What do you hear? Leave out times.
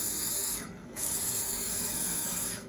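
Steady whirring hiss of the Panda Hobbies Tetra X2 mini crawler's small electric motor and two-speed gearbox spinning in high gear, over a running treadmill.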